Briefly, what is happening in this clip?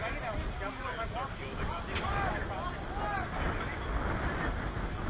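A softball hitting the chain-link backstop fence near the camera: one loud, sharp metallic clang with a brief ring. Faint voices from the field follow.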